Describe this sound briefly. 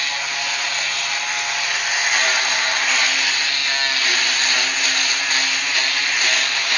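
Braun Series 3 ProSkin 3010s electric foil shaver running with a steady buzz as it is drawn over stubble, cutting the whiskers.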